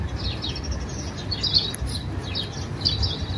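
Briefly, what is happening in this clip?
Outdoor birdsong: many small birds chirping rapidly and without pause, over a low rumble.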